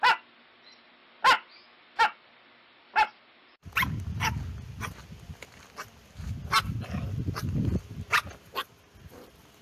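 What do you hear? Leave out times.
Dogs barking, three small dogs in turn. A small long-haired terrier gives two barks.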